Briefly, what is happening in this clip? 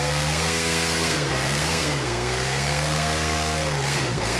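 Dirt bike engine held at high revs for a burnout, very loud. The revs drop briefly and climb back several times.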